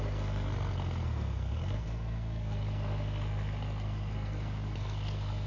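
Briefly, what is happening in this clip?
Komatsu D20A bulldozer's diesel engine running steadily.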